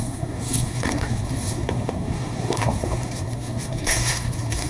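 A few sharp clicks of a small spice jar and utensils against a small glass bowl, the loudest about a second in. About four seconds in, a wire whisk starts clinking and ticking against the glass as it whisks olive oil and seasoning.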